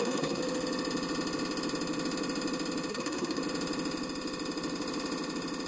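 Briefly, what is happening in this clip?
EPS205 common rail injector test bench running an injector test.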